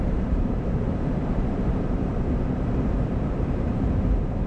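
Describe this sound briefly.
Car driving on a paved road, heard from inside the cabin: a steady rumble of tyres and engine.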